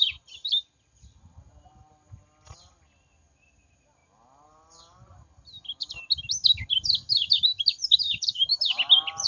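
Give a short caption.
Kecial kuning white-eye singing: two long bouts of rapid, high twittering chirps with lower warbled notes beneath them, separated by a short pause with only a few scattered notes.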